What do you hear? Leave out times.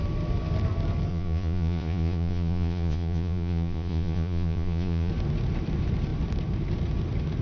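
Boeing 777-200 jet engines heard from inside the cabin over the wing.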